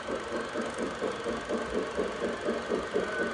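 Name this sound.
model train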